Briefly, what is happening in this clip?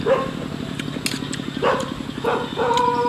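A dog whining.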